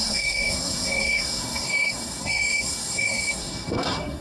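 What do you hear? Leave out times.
Rotary-plate garbage truck packer cycling.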